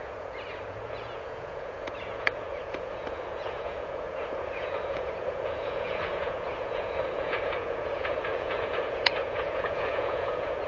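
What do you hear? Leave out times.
Diesel-hauled passenger train approaching: the locomotives' engine hum grows steadily louder.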